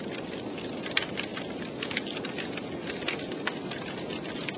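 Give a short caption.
Large outdoor bonfire burning: a steady low rush of flames.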